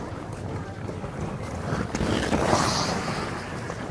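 Outdoor ice-rink ambience: a steady noisy rush with wind on the microphone and the scraping of skates on ice, swelling louder about two seconds in and easing off near the end.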